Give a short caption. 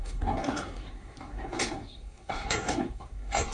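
Irregular small clicks and light knocks of plastic pipe clips and metal fittings being handled and pressed onto gas pipework at the meter regulator bracket, over a low rumble.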